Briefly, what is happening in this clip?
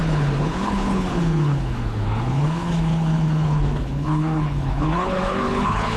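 Renault Clio 172's 2.0-litre four-cylinder engine heard from inside the cabin at track pace, revving up through the gears and dropping in pitch at each change.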